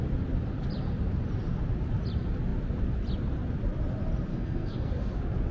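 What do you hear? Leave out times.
Street ambience with a steady traffic rumble.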